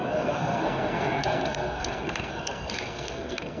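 Theatre audience laughing and murmuring, with a run of about eight sharp hand claps, roughly three a second, in the middle.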